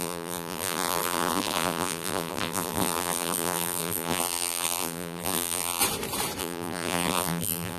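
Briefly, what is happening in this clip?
Yarn being drawn with a needle through a woven plastic sack: irregular scratchy swishes as the yarn pulls through, with crinkling of the plastic and a few small clicks.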